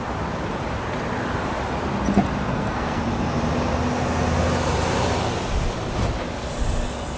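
Urban traffic ambience: a steady low rumble of road traffic with a faint hum, and a few low thumps in the second half.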